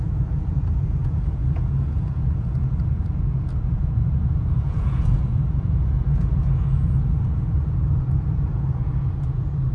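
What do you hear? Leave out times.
Steady low rumble of a moving vehicle.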